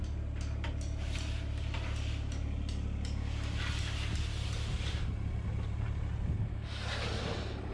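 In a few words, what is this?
impact driver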